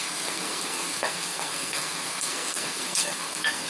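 Shungiku pancake batter going into hot oil in a frying pan: a faint steady sizzle with scattered sharp clicks and crackles, the loudest a little after three seconds in.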